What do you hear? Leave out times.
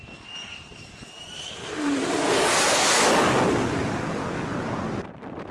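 Fighter jet on approach to an aircraft carrier: a high jet-engine whine grows slowly louder.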